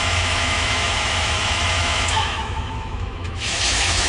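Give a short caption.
A small hair dryer motor whining over a rush of air. After a short lull, a loud steady hiss of water spraying, the shower room's cleaning rinse.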